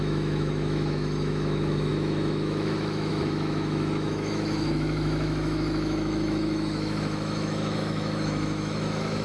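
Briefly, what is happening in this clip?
Turbocharged Honda Civic wagon engine idling steadily on its first run after being rebuilt and reinstalled, run without coolant; the turbo is not spinning at idle.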